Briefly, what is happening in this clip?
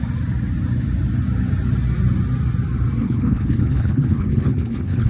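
A steady low rumble with faint scattered clicks.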